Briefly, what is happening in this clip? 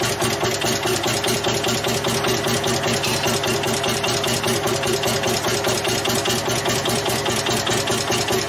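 45 PS Lanz Bulldog tractor's single-cylinder, two-stroke hot-bulb engine running at a slow idle, with its characteristic even pop-pop firing beat.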